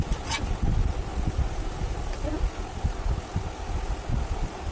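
Low, uneven rumble of background noise, with one brief click about half a second in.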